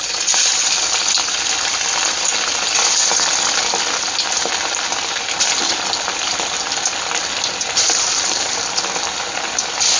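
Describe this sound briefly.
Masala-marinated quail pieces deep-frying in hot oil in a metal kadai: a steady crackling sizzle of many fine pops.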